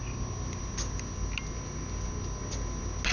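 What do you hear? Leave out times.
Pet rats' claws scrabbling and ticking on a wire cage and its floor: scattered light scratches and clicks.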